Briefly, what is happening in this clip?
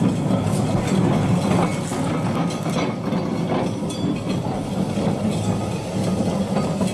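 Restored Melbourne tram No. 103 running along its track.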